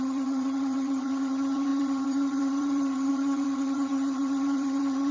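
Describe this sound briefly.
Washing machine universal motor running at low speed on an SCR triac speed controller: a steady whine with overtones.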